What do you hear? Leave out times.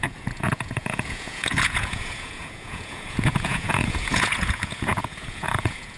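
Steady rush of whitewater rapids.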